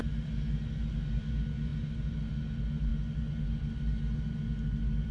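A louder mix cuts off abruptly just after the start, leaving a low, steady rumble with a faint steady high tone above it.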